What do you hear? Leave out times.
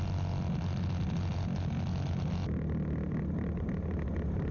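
A 1972 short-stroke Norton 750 Commando racer's parallel-twin engine running hard through an open megaphone exhaust, rising in pitch as it accelerates, at full volume.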